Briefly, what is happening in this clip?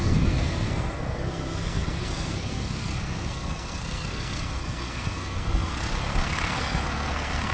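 Light propeller aircraft's engine and propeller droning steadily, with a strong steady hum and sweeping bands above it as the aircraft moves.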